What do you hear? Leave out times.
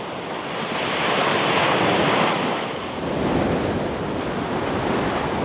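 Small waves breaking on a shallow sandy beach.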